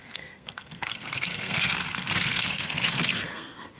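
Model toy train engines pushed by hand along plastic track, rattling with many small clicks. The sound starts about a second in and dies away shortly before the end.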